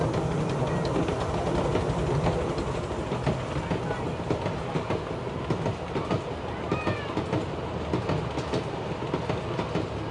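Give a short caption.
Miniature steam locomotive and its passenger cars running over the track with a dense, steady rattle and clatter of wheels.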